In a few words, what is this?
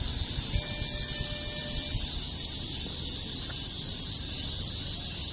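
insects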